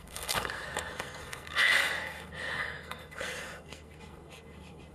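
Short breathy mouth noises from a person eating noodles close to a microphone: three or four quick gasps or sucks of air, after a sharp click about half a second in.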